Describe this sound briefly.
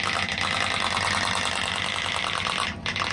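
Homemade pop-pop boat's steam-jet engine running.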